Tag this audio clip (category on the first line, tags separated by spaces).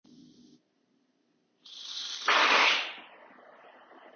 Sound effects > Other
card echo scratching